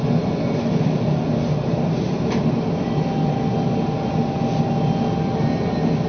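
Steady low mechanical hum of a running motor, even throughout.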